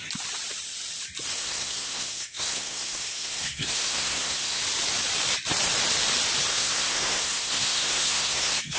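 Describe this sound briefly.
CO2 laser cutter cutting a thin board: a steady hiss of air blowing from the cutting head, growing louder.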